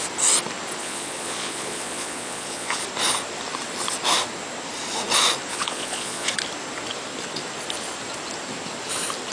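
French bulldog puppy snuffling and mouthing at a shaggy rug: about half a dozen short, soft noisy sounds spread over several seconds, the most about halfway through.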